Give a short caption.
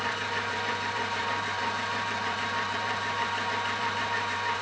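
Metal lathe running with an end mill spinning in its chuck, milling an aluminium plate fed against the cutter on the cross slide. The sound is a steady machine whine over a low hum.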